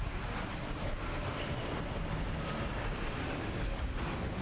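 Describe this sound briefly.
Engine noise from a Boeing 787-8's Rolls-Royce Trent 1000 turbofans, loud and steady, as the airliner rolls out along the runway just after touchdown. A faint whine runs beneath it.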